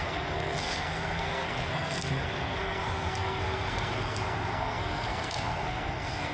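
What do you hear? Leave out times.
Weeds and grass being pulled up by hand from dry, stony soil: scattered short rustles and snaps of stems throughout, over a steady low background rumble.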